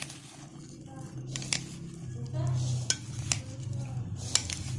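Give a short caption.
A spoon stirring chopped fruit in a bowl, with several sharp clinks of the spoon against the bowl scattered through the stirring.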